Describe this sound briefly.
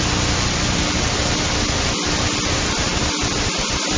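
TV static.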